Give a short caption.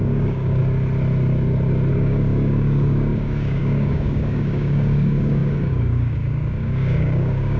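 ATV engine running steadily under way on a trail, its pitch easing briefly a couple of times.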